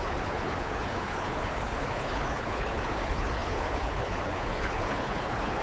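Steady outdoor background noise: an even hiss with a low rumble, with a few faint, short, high bird chirps.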